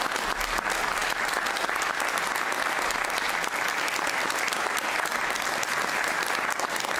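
Theatre audience and cast applauding: a dense, steady clapping of many hands.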